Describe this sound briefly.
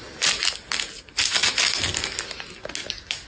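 Irregular rustling and crinkling handling noise as a cat is played with on a bed.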